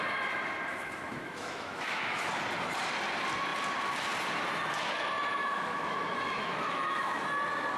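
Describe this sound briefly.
Ice hockey in play: skate blades scraping the ice, scattered knocks of sticks, puck and boards, and held shouts from players or spectators over the rink noise.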